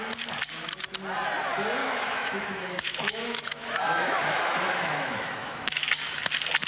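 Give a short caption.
Several sharp shots at irregular intervals from small-bore .22 biathlon rifles fired prone on the shooting range. Background talking runs steadily beneath them.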